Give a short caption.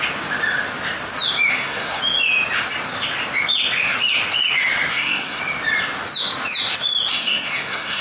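Chopi blackbird singing.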